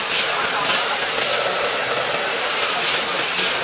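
Handheld electric sander running steadily while being worked over the face of a large wooden slab, giving an even motor whine and abrasive hiss.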